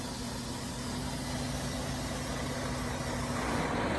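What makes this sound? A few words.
truck engine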